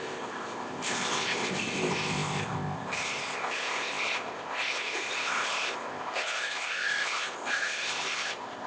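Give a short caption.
A belt-driven wood jointer-planer runs steadily with a whine. It is broken by about a dozen harsh bursts of cutting as a board is pushed across the spinning cutterhead, shaving the wood.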